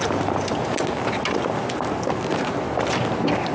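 Footsteps of two people walking on a paved surface: irregular steps a few times a second, the loudest about a second in.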